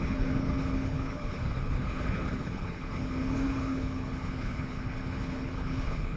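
Yamaha WaveRunner jet ski engine running under throttle, a steady hum over heavy wind buffeting on the camera microphone and water rush. Near the end the engine tone drops away and the sound eases as the craft slows.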